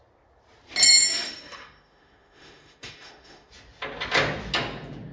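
A sharp metallic clink about half a second in that rings briefly, then a few light clicks and a cluster of knocks and scrapes around three and a half to four and a half seconds in: tools and hardware being handled while fitting a nut on a bolt behind a car's front grille.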